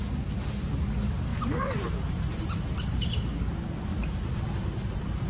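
Outdoor ambience: a steady high-pitched insect drone over a low rumble. A short, faint call rises and falls in pitch about one and a half seconds in, and a few soft clicks follow a second or so later.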